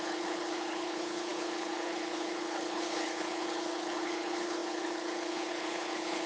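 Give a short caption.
Spray gun spraying primer, a steady hiss of air over the even hum of the motor that feeds it air, running without a break.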